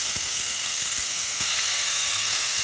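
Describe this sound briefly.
Trigger steam gun of a 12-bar LPG-fired steam car washer held open, blasting a continuous jet of wet steam at a middle wet/dry setting: a loud, steady hiss.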